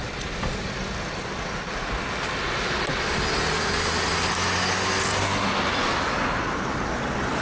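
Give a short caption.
Cars passing on the road.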